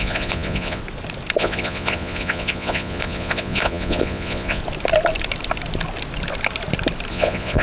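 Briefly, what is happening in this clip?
Underwater sound heard through an action camera: scattered sharp clicks and water gurgling.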